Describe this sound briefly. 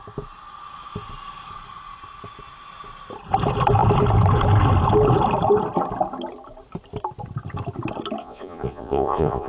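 A diver breathing underwater through a regulator fed by a surface air hose.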